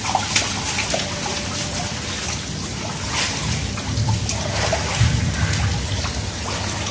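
Bare feet wading and splashing through ankle-deep standing rainwater, with small sloshes and drips over a steady patter of light rain.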